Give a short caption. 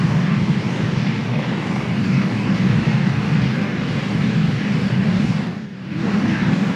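Steady loud rumble of a single-engine Beech V35's cabin in flight: propeller, engine and airflow noise heard from inside the cockpit.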